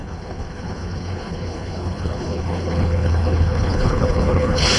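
Intercity through train of passenger coaches running along an elevated track, its rumble growing steadily louder as it approaches, with a steady mid-pitched whine over it. About four and a half seconds in, a loud hiss of wheel-on-rail noise joins in.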